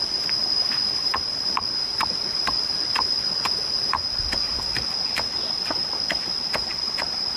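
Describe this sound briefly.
Wooden pestle pounding garlic and red chillies in a stone mortar.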